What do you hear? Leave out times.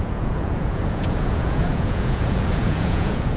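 Steady roar of Niagara's Horseshoe Falls heard from the brink: a dense, unbroken rushing noise heaviest in the low end.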